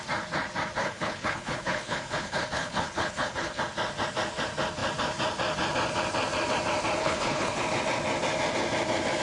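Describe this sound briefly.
TKt48 steam tank locomotive starting away.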